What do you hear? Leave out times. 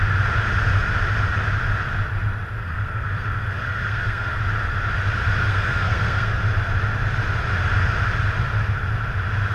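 Wind noise from the airflow over a paraglider pilot's camera microphone in flight.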